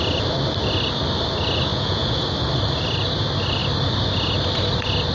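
A cricket chirping steadily in short, evenly spaced chirps, about three every two seconds, with a pause of about two seconds partway through, over a low background rumble. A single sharp click near the end.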